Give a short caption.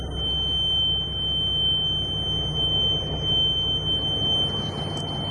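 A steady high-pitched dash warning buzzer sounds throughout in the cab of an old Mack RD dump truck.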